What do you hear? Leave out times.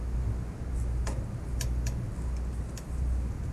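Scattered small metal clicks and taps as brake cables are hooked into the round metal plate of a surrey bike's brake-lever mechanism.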